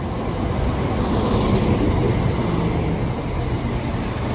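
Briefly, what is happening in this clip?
Chiltern Railways diesel train passing along the platform.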